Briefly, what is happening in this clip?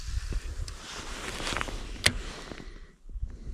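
Wind rumbling on the microphone.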